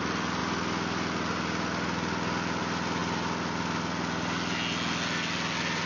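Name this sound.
sawmill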